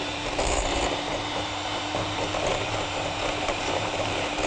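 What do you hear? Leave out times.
Handheld electric mixer beating butter and icing sugar in a glass bowl, started slowly so the icing sugar doesn't fly out. After a few knocks.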